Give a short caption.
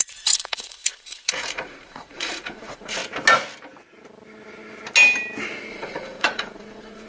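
Hand tools clinking and knocking on metal.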